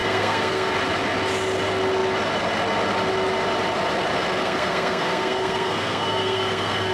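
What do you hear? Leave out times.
Steam locomotive standing at the platform: a loud, steady hiss and rush of steam with a constant hum that pulses faintly.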